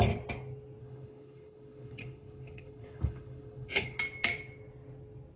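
Glass drinking glasses clinking on a countertop: two dull knocks near the start, then three quick sharp clinks with a short ringing tone about three and a half seconds in.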